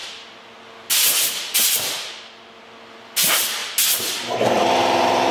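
Blue painter's tape being pulled off the roll in four short ripping bursts, then a longer pull near the end that squeals with a steady tone for about two seconds.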